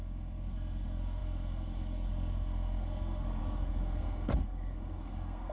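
A single sharp thump about four and a half seconds in as the boot lid (tailgate) of a 2019 Toyota Yaris hybrid is shut, over a steady low rumble.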